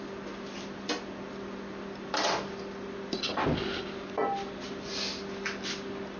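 A few knocks and clatters as a cooking pot and a ceramic bowl are handled and set down on a tiled counter, the loudest about two and a half and three and a half seconds in, over a steady hum.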